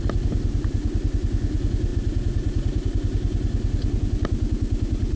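Dirt bike engine idling steadily, its even firing pulses running on, with two short clicks, one about half a second in and another near the end.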